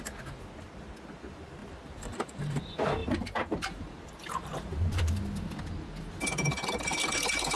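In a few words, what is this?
spoon stirring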